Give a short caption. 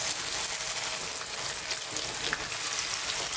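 Floured sea bass pieces sizzling steadily in hot oil in a frying pan, with a continuous hiss and small scattered crackles, the fish nearly done and crisp.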